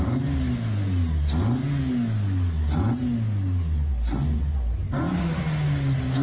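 Car engine fitted with a sport air filter and a new exhaust, revved in about five quick blips with a brief crack near the top of several of them, then held at a steadier speed near the end.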